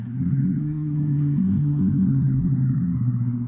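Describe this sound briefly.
A motor vehicle engine running with a low, steady hum.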